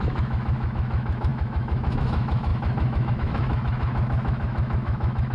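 Fishing boat's engine running steadily while trolling, a fast, even low pulsing.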